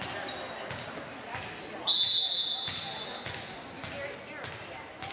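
A volleyball being struck again and again, sharp thuds about every half second to second, over crowd voices in a gym. About two seconds in, a single shrill whistle blast sounds for about a second and a half.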